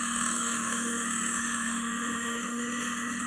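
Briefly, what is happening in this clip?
Small two-stroke engine of a backpack mist blower running steadily while it blows granular fertilizer out through its tube. It grows gradually louder as the blower comes closer.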